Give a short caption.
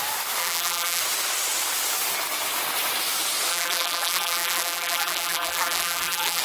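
Steady rushing hiss, even and unbroken, with no clear tone or rhythm.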